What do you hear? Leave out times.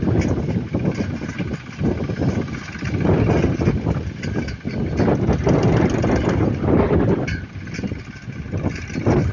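Massey Ferguson 241 DI tractor's three-cylinder diesel engine running under load while it pulls a single-shank tillage implement through dry field soil. The sound swells and fades as the tractor moves.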